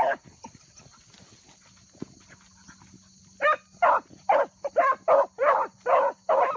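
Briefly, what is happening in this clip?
Hounds barking while running a rabbit.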